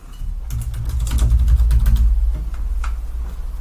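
Typing on a computer keyboard: a run of key clicks as a search term is typed, over a low steady rumble that starts about a second in.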